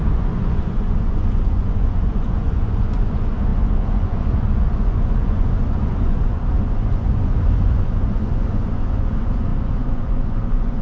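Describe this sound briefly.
Steady low rumble of a car-hauler truck on the move: engine drone and road noise.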